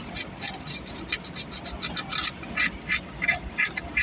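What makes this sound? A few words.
sandpaper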